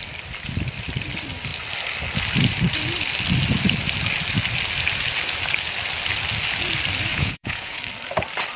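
Marinated quail pieces deep-frying in hot oil, a steady sizzle and bubbling as more pieces are dropped into the pot. The sound cuts out for an instant near the end.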